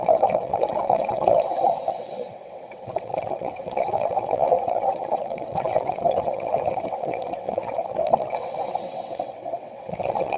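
Muffled underwater water noise with a steady bubbling crackle, and two short hisses, one about two seconds in and one near the end.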